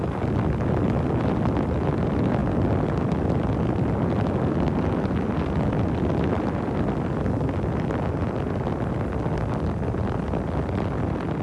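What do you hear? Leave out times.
Motorcycle moving at speed.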